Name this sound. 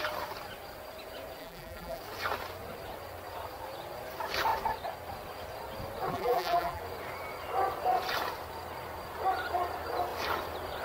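scythe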